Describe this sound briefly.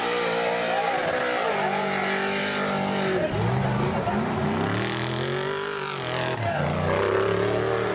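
Off-road race trucks and a buggy revving hard through a dirt corner one after another, engine pitch rising and falling with the throttle.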